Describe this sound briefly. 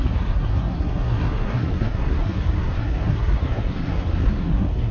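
Wind buffeting the microphone of a camera on a moving car, a loud steady low rumble with road and engine noise underneath.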